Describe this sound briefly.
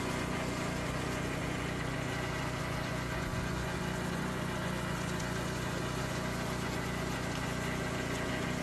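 Walk-behind power trowel's small petrol engine running at a steady speed while its rotating blades float and smooth the surface of freshly poured concrete.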